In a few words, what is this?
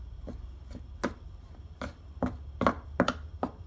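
spoon and bowl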